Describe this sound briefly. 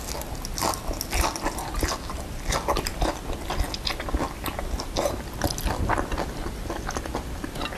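Close-miked eating sounds: repeated crunching bites and chewing of a pan-fried vegetable pancake (buchimgae), irregular throughout.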